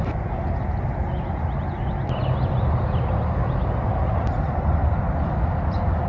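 Outdoor ambience: a steady low rumble of wind or distant road noise, with faint scattered bird chirps in the middle.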